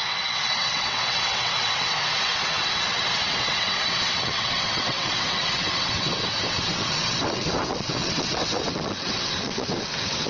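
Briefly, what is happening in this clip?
Boeing 747-400 freighter's four turbofan engines running steadily at low power as the jet moves along the runway to line up for takeoff, a dense jet rush with a high, steady fan whine over it.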